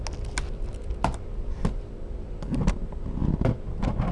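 Small flathead screwdriver tip clicking and tapping against the plastic retaining tabs above an Acer Aspire laptop keyboard as the tabs are pushed in to release it. There are several separate clicks, the loudest a little over a second in, with softer rustling from hands on the laptop in the second half.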